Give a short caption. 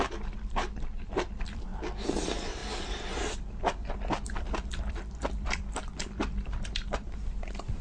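Two people slurping and chewing enoki mushrooms from a spicy chili-oil broth: dense wet smacking and crunching throughout.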